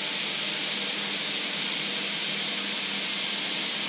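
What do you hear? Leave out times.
Hot pan sizzling steadily on the hob: an even, continuous hiss, with a steady low hum beneath it.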